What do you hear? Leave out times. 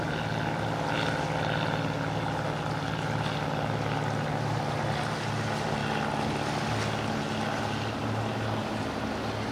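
Outboard engines of powerboats running through an inlet over surf, with waves and wind.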